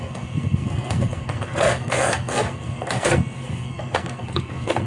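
Plastic packaging crinkling and rustling in several short bursts as headphones in a clear plastic bag are pulled out of their cardboard box, loudest about two seconds in.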